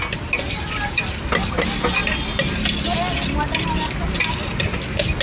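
Metal spoon stirring bhel in a steel bowl, clinking against the sides in a quick, irregular run of sharp clicks.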